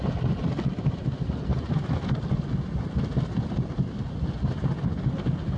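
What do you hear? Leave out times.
Wind buffeting the phone's microphone: a loud, low, irregular rumble.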